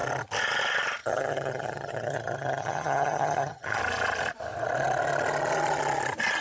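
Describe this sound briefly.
A dog growling.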